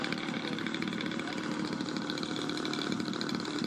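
Radio-controlled aerobatic model airplane's engine buzzing steadily as the plane flies its manoeuvres.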